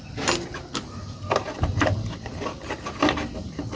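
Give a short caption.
Plastic clicks, taps and knocks of a CRT TV's front-button circuit board and its wire harness being handled and fitted back into the plastic cabinet.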